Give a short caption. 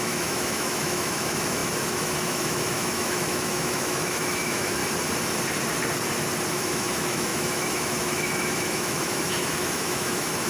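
Steady industrial machinery noise on a PC strand production floor.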